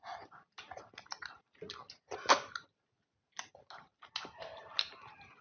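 Wet, close-miked eating sounds of fish head curry and rice eaten by hand: chewing, lip smacks and sticky finger clicks in a run of short crackles, with one louder smack and a brief pause about two and a half seconds in.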